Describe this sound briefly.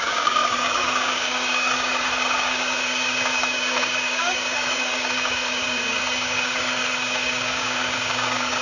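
Electric mixer running at one steady speed, beating a pudding batter.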